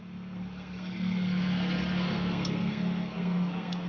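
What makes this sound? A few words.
vehicle engine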